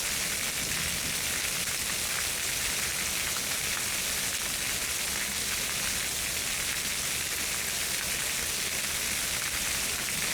Alnwick, UK - Torricelli ... water sculpture ...
Alnwick gardens ... Torricelli by William Pye ... an installation that shows hydrostatic pressure ... starts at 01:10 mins ... finishes 05:30 ... ish ..? lavalier mics clipped to baseball cap ...